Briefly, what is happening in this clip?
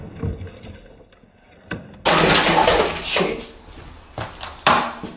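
A steel bar knocking and prising at a course of brick-on-edge over a door opening: a run of sharp metal-on-brick knocks and scrapes.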